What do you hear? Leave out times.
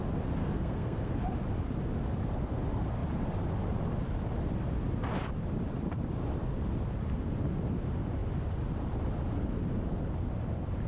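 Wind rushing over a GoPro Hero 11's microphone as a skier descends a groomed piste at speed, over the steady hiss of skis sliding on packed snow.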